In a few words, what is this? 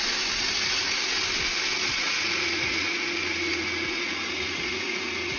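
mixer grinder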